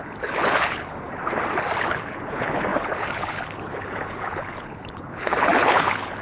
Kritzendorf, Danube - Donauwellen in Kritzendorf (schuettelgrat)
Wenn die Schiffe kommen, ist es mit der Sonntagsruhe vorbei. Und das ist gut so, denken sich die Kieselsteine
derweil die Uferpflanzen von den Wellen überwältigt werden.
(rp)
Klosterneuburg, Austria, 18 October 2009, 14:30